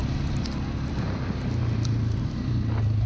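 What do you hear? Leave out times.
ATV (four-wheeler) engine running under load while being ridden, its revs rising and falling several times with the throttle.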